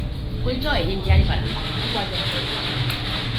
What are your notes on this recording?
Walking in the alley, Next to the temple, Pilgrimage group, firecracker